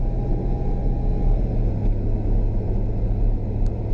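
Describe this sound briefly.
A car's engine and tyre rumble heard from inside the cabin while driving at low speed: a steady low drone whose pitch shifts slightly as the car speeds up and eases off.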